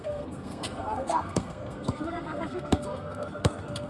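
A basketball bouncing on a hard outdoor court during play, a few sharp, irregularly spaced bounces, with players' voices calling out in the background.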